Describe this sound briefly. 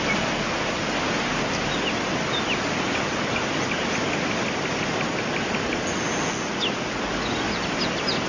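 Waterfall rushing: a loud, steady roar of falling water, with a few faint high chirps now and then.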